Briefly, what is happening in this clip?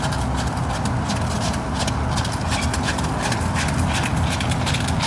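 Hoofbeats of a ridden horse moving around a wet arena, a run of soft thuds on the footing.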